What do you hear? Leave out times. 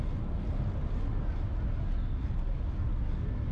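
Wind buffeting the camera microphone of a moving bicycle: a steady low rumble.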